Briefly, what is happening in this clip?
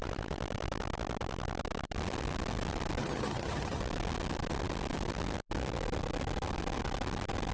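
Dense, harsh noise from a DAW playing a loop only a few milliseconds long over several layered audio tracks. It runs continuously.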